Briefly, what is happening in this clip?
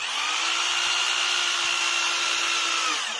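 Power drill driving a wood screw at an angle into a pine floorboard.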